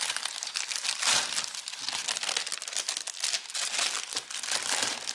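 Thin clear plastic packaging crinkling and crackling continuously as a rolled canvas is pulled out of it and the bag splits open.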